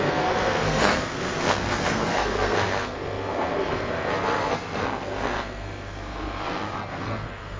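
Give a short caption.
Two-stroke motocross race bikes at full race, their engines revving up and down over the course.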